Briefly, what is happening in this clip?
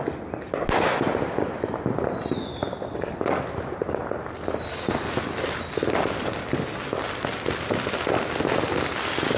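Neighbourhood consumer fireworks and firecrackers going off: a steady crackle of pops and bangs.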